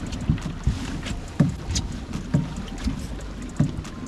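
River water slapping against a boat's hull in a string of irregular low thumps, over a steady low hum.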